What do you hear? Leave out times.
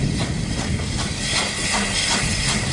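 Narrow-gauge steam locomotive No. 190 'Lyd' pulling a train away.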